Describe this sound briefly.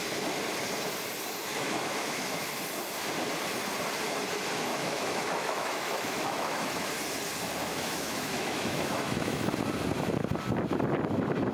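A DF11 diesel locomotive hauling 25Z passenger coaches running through the station at speed.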